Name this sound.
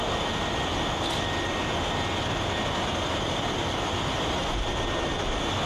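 jet airliner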